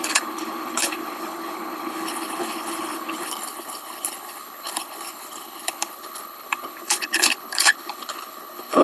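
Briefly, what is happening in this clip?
Scattered light clicks and taps as a steel screwdriver shank clamped in a vise and an abrasive strip are handled on a workbench during hand polishing, over a faint steady hum.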